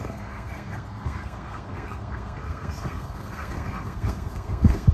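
A pack of American bully (XL pitbull) puppies and adult dogs play-fighting, with dog vocal noises and scuffling throughout. A few louder sounds come just before the end.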